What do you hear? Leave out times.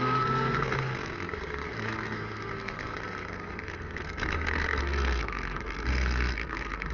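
Motorcycle engine running under way, its pitch rising and dropping back several times as the bike accelerates and changes gear. It is captured by a cheap action camera with no proper microphone, so the sound comes through crackly and distorted.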